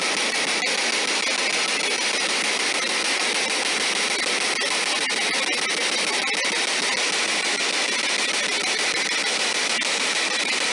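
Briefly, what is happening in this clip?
Loud, steady radio static from a spirit box (ITC research device) played through a small Altec Lansing speaker, an even hiss with faint scattered clicks.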